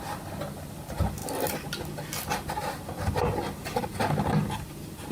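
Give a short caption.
Wooden kumiko lattice panel being slid and pressed into the frame of a shoji lamp.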